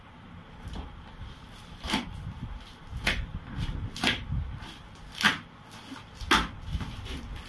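Plastic seal wrap on a toy helicopter's box crackling and tearing as it is picked at and peeled off: about seven sharp crackles, roughly one a second.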